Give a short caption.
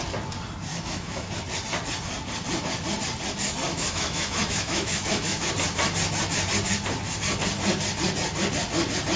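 Hand saw cutting back and forth through the hard dead wood of an American hornbeam trunk, in a steady rasping stroke rhythm.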